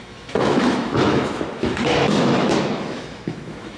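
A brief scuffle of two men grappling: several thuds and footfalls on a hard floor, with clothing and gear rustling, in a run of bursts from about half a second in to about three seconds.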